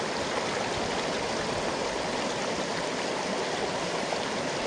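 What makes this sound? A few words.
river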